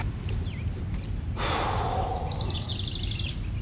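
Outdoor ambience by the water: a steady low rumble, a brief rush of noise about halfway through, and a fast high trill in the background.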